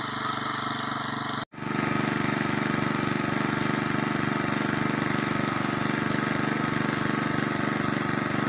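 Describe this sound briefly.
A small engine running steadily at an even speed.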